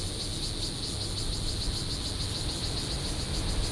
金樽, Donghe Township - On the coast
Cicadas sound, Traffic Sound, Sound of the waves, Tourists Recreation Area, The weather is very hot
Donghe Township, 花東海岸公路113號, September 2014